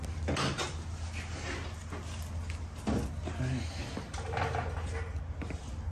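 Two sharp knocks about two and a half seconds apart over a steady low hum.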